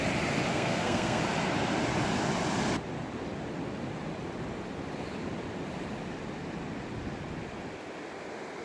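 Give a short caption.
Floodwater of a swollen river rushing steadily.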